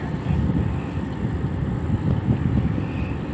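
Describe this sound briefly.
Heavy construction machinery, most likely the crawler crane's diesel engine, running as a steady low rumble mixed with wind buffeting on the microphone.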